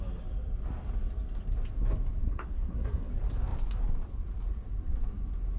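Intercity bus heard from inside the cabin: a steady low engine and road rumble, with scattered creaks and rattles from the bus interior.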